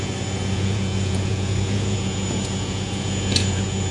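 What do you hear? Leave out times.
A steady low hum with a few faint clicks and taps from food and cutlery being handled on a plate.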